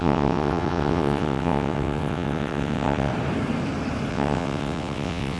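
Distant pile-driving hammer striking at a steady pace, a dull knock about every second and a half (four blows), over the low rumble of vehicles passing on the street.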